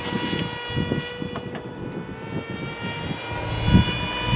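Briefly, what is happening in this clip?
The brushless electric motor and propeller of an Eachine Micro Skyhunter RC plane whine steadily in flight.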